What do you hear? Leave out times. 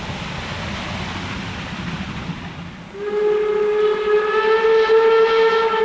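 Steam train running past, a steady loud rush of exhaust and train noise.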